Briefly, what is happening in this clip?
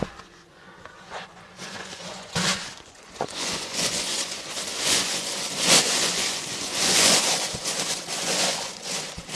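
Thin plastic bag crinkling and rustling as it is handled over a bucket of mushrooms.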